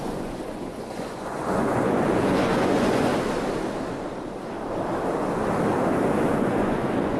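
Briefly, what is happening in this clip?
Sea waves breaking on a sandy beach and washing up the sand.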